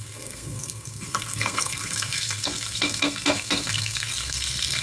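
Mustard, cumin and fenugreek seeds sizzling and spluttering in hot oil in a wok as a tempering, stirred with a metal spatula. The sizzle grows louder, with a quick run of sharp clicks about three seconds in.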